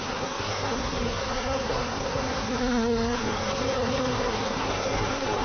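A large swarm of honey bees humming steadily as the mass of bees crawls into a hive box.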